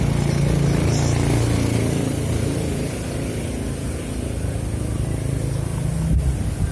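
Low engine rumble of a passing motor vehicle, swelling about a second in and then fading away, with a few low thumps of wind buffeting the microphone near the end.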